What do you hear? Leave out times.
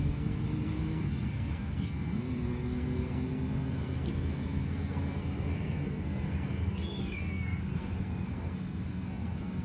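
Steady low hum of motor traffic.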